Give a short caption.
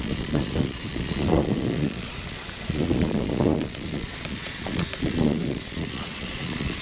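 Wind buffeting the camera microphone in irregular gusts of rumble over a steady hiss.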